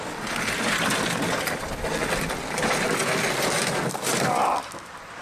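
A snowmobile being dragged over gravel, its skis and underside scraping and crunching across the stones, stopping near the end.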